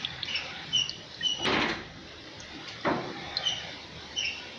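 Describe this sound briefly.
A small animal chirping.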